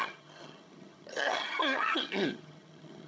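A man clearing his throat: a short burst at the start, then a longer, louder one about one and a half seconds in.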